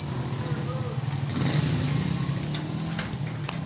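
Motorcycle engine running as a motorbike rides past, a steady low hum, with a short high-pitched beep right at the start.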